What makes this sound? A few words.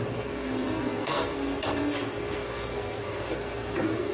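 spatula and pan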